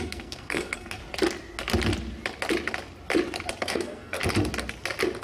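Tap shoes clicking on a portable dance board in quick, uneven rhythmic runs of taps, with low thuds among them.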